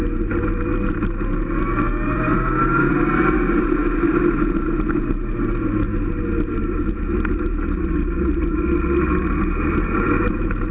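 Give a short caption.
Motorcycle engine under way, its pitch climbing and dropping back several times as the throttle is opened and rolled off through a series of bends, over a steady rush of wind and road noise.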